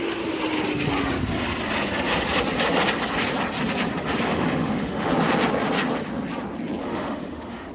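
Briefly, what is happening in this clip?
Eurofighter Typhoon fighter jet passing in afterburner.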